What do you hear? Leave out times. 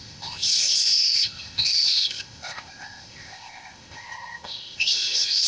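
Baby macaque crying to nurse.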